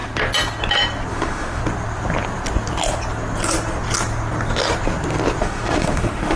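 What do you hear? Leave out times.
Close-up eating of a spicy Thai seafood salad with broth.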